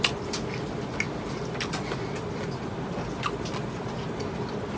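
A person eating quietly: about eight faint, sharp clicks and light taps, spaced irregularly.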